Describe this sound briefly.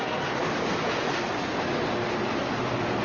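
Autorack cars of a freight train rolling past, with loud, steady noise of steel wheels on the rails.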